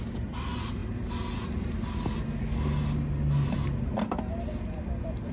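A steady low rumble with a short whir near the middle, and one sharp metallic clink about four seconds in, as a wrench works the starter motor's mounting bolts from under the car.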